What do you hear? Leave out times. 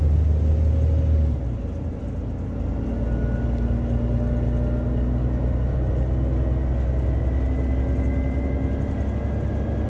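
Alexander Dennis Enviro400 double-decker bus on a Dennis Trident chassis, heard from the upper deck while under way.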